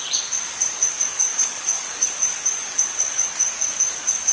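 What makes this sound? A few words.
insect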